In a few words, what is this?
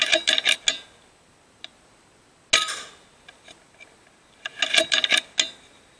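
air rifle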